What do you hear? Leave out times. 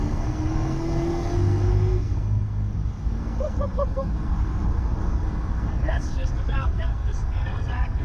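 LS-swapped V8 in a 1954 GMC pickup, heard from inside the cab, accelerating hard.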